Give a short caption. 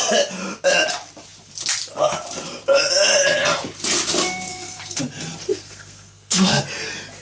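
A man belching and gagging over and over in short, loud, throaty bursts, the sound of his stomach rejecting a foul drink he has just downed.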